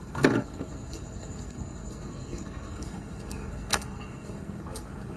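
Handling noise from the opened radio-cassette recorder's plastic chassis and circuit board: a few sharp clicks, with a louder knock about half a second in and another click past the middle, over a faint steady hum and a thin high whine in the first half.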